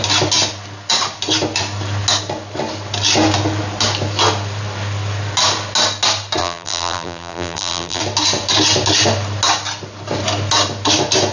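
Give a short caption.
Slotted metal spatula scraping and clacking against a wok as a thin sauce of chili, garlic and holy basil is stirred.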